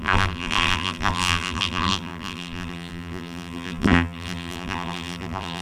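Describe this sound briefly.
A Tramp 2-litre thermoplastic polyurethane hydration bladder being handled.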